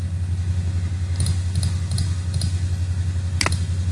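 A single sharp computer-mouse click about three and a half seconds in, over a steady low electrical hum, with a few faint soft ticks in the second before it.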